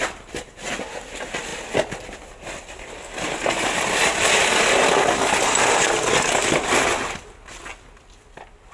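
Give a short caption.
Plastic snow shovel scraping wet, sticky snow across paving stones in two long pushes.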